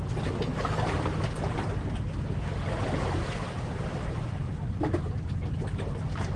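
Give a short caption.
Steady low drone of a boat engine over wind and water noise.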